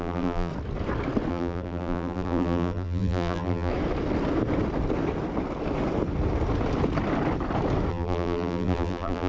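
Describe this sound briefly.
Rocky Mountain Blizzard fat bike riding over a packed-snow trail: a continuous rumble of the wide studded tires rolling through snow, with wind noise on the microphone and a few brief lulls.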